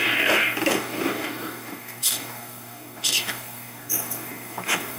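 Screwdriver backing out the screws of a pinball machine's chime box, metal on sheet metal: a short faint scraping at first, then a few separate light clicks.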